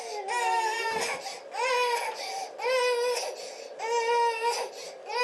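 Tired 18-month-old toddler crying: a string of about five loud wails, each about half a second long and about a second apart, each rising in pitch at its start.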